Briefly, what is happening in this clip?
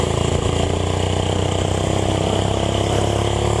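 Small engines of racing lawn tractors running hard, close to the microphone, the engine note rising and falling a little as the throttle changes.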